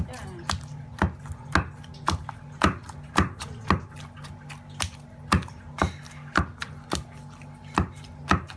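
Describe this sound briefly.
Wooden pestle pounding fish paste with lemongrass in a stone mortar.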